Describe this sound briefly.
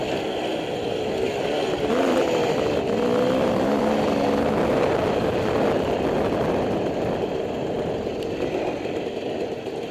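Dirt bike engine running underway, its pitch rising and falling as the throttle is worked over uneven rock.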